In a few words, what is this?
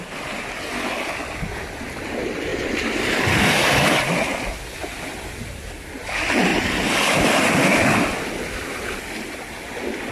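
waves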